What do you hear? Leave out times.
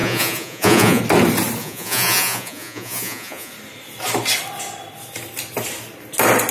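Hard plastic clicks, knocks and clatter from an APC Back-UPS case being handled and its cover fitted back over the unit. The clicks and knocks are scattered and irregular.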